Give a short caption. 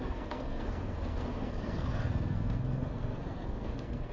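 Wind on the microphone and road traffic, heard from a moving bicycle.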